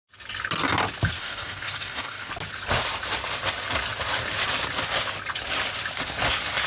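Paper towel crumpling and rustling as it is rubbed over the metal of a dividing head, with a loud crinkle about half a second in and two sharper crinkles later.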